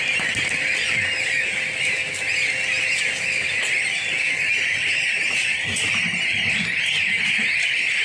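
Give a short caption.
Hundreds of 18-day-old goslings peeping together in a steady, high-pitched chorus.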